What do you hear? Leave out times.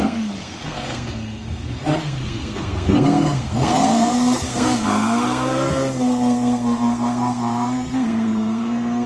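Ford Escort Mk2 rally car's engine revving hard at speed.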